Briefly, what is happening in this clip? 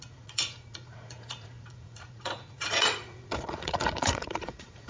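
Metal exhaust pipes and hardware clinking and clanking as they are handled and test-fitted on a motorcycle: scattered sharp knocks with pauses between.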